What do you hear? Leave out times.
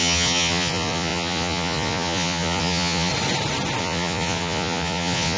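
Conduit-pipe belling machine running.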